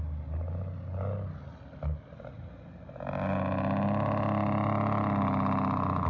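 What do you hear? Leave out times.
Heavy loaded dump truck's diesel engine pulling away up a dirt track. It surges several times and drops back in between.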